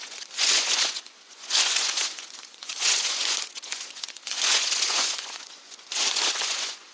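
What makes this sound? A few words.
dry leaves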